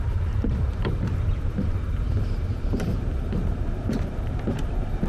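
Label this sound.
footsteps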